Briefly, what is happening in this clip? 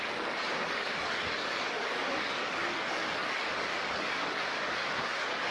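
Large concert-hall audience applauding steadily, a dense, unbroken clapping that holds the same level throughout.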